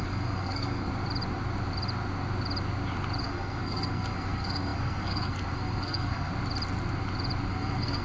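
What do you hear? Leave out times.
A cat eating dry kibble from a plastic tub: a few faint, scattered crunching clicks over a trail camera's steady low hum.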